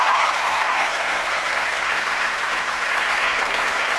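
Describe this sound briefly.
Large seated audience applauding steadily in a big hall.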